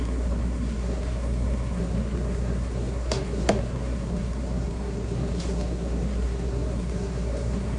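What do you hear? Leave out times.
A steady low machine drone, like a shop ventilation fan or compressor, running without change.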